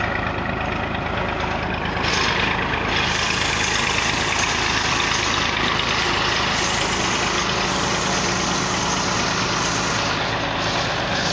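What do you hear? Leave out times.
Massey Ferguson 240 tractor's three-cylinder diesel engine running steadily, driving a tubewell pump by a flat belt from its rear pulley.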